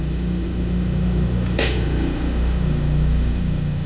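A steady low hum with one sharp click a little under two seconds in.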